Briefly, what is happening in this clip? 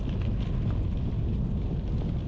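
Steady wind rushing over a GoPro's microphone as a gravel bike rides at speed, with the tyres rolling over gravel and small stones clicking here and there.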